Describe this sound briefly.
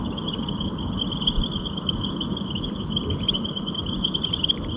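A steady, high-pitched trilling chorus of insects, most likely crickets.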